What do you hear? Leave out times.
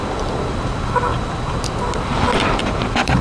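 A few small sharp clicks of hard plastic LEGO minifigure parts being picked up off a wooden table and pressed together, with quiet room tone between them.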